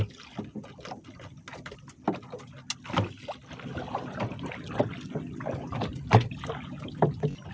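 Small boat on the water, with irregular light knocks and thuds against its hull and faint water lapping.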